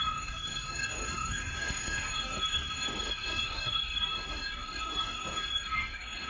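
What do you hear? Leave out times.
Freight train of hopper wagons rolling away.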